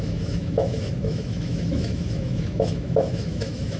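Marker pen writing on a whiteboard, faint, with a few short taps as the tip meets the board.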